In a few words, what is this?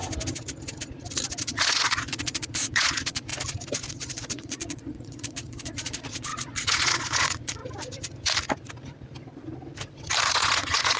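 spray can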